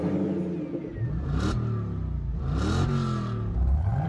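Car engine revving, its pitch dropping and climbing again twice, with a whoosh about one and a half seconds in and a longer one about three seconds in.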